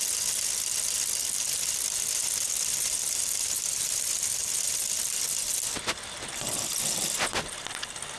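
Motor-driven K'nex model V8 engine running: a steady whirring clatter of plastic cranks, rods and pistons that stops about five and a half seconds in. Several sharp plastic clicks and knocks follow as the pieces are handled.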